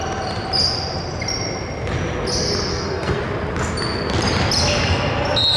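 Basketball game sounds on a hardwood court in a large, echoing gym: sneakers squeak in short high chirps and the ball is dribbled. A held high-pitched tone starts near the end.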